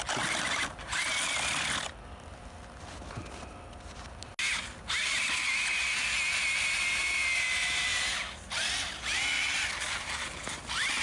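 Monster Jam Megalodon RC monster truck's electric drive motor whining in bursts as the throttle is worked in snow. There are several short spurts, then one longer steady run about five and a half to eight and a half seconds in, and two more short spurts near the end.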